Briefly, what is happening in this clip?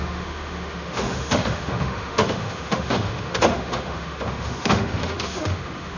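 Mack LEU garbage truck with a Heil Freedom front-loader body idling steadily while its front cart tipper grabs a trash cart, lifts it, dumps it into the front container and sets it back down. About eight or nine sharp clanks and bangs sound over the engine hum as the cart is shaken out and the cart, its lid and the trash strike the container.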